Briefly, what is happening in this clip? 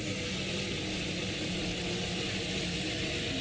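A loud, continuous droning rumble with wavering low tones running through it, of a kind reported as an unexplained 'strange sound' heard over a city.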